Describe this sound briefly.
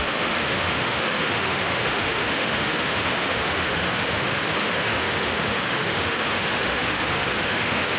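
Steady rush of a waterfall cascading over rock ledges.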